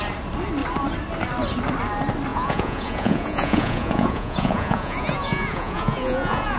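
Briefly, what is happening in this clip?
Pony cantering on a sand arena, its dull hoofbeats sounding with sharp knocks now and then.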